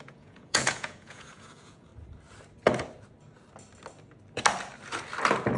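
Wire cutters snipping plastic cable ties that hold a plastic crossbow buttstock in a cardboard box, with sharp clicks about half a second in and about two and a half seconds in. Near the end the stock knocks and scrapes against the cardboard as it is pulled free.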